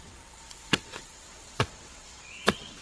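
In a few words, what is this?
rooster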